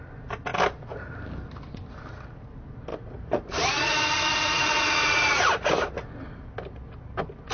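Small cordless screwdriver driving T15 screws into an instrument cluster housing: light handling clicks, then a steady motor whine for about two seconds that drops in pitch as it stops. A second run starts near the end.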